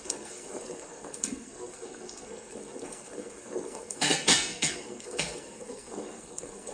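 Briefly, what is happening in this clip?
Metal slotted spoon clinking against a stainless steel pot.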